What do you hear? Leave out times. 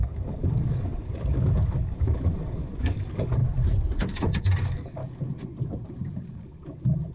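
Gusting wind buffeting the microphone on a small boat at sea.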